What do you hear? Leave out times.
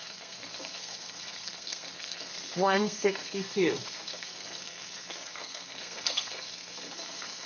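Hot oil sizzling steadily in an electric turkey fryer, with the fried turkey held in its basket just above the oil.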